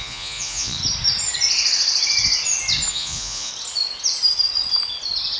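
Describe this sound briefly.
A chorus of several songbirds singing at once, with overlapping chirps, trills and whistles.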